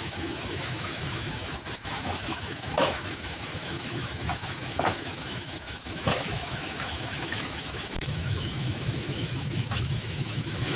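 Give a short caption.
Crickets chirping in a steady, high-pitched, rapidly pulsing trill, with a few sharp knocks standing out over it.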